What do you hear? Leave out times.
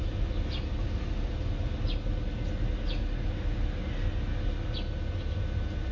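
Car driving on a rough unpaved road, heard from inside the cabin: a steady low engine and road rumble.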